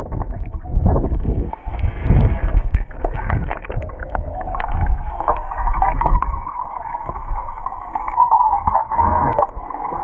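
Muffled water noise heard underwater: sloshing, bubbling and rumbling as swimmers kick around the camera.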